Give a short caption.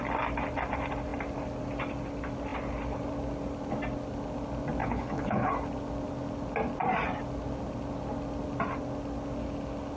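A spoon stirring in a stainless steel saucepan, with scattered clinks and knocks against the pot, over a steady low hum.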